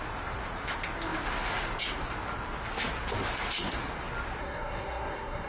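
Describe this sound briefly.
A puppy whining in short calls.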